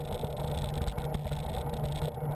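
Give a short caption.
Alpine slide sled running down its track, heard from a camera mounted on the sled: a loud, steady rumble and scrape of the sled against the trough, with a few brief knocks.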